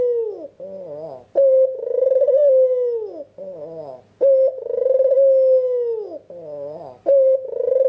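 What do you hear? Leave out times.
White, red-eyed (albino) puter, a domestic Barbary dove, cooing nonstop.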